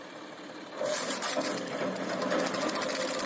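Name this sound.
tractor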